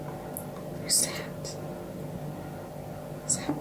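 Pet budgerigar's soft, raspy chatter: a few brief scratchy chirps, the loudest about a second in and another near the end.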